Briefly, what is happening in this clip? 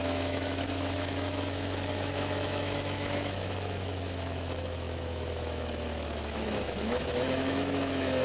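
Spec E30 BMW race car's straight-six engine, heard from inside the car at racing speed.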